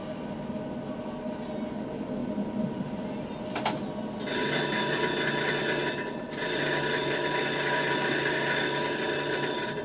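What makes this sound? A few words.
tram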